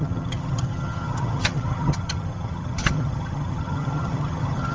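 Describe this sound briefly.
A vehicle's engine running steadily.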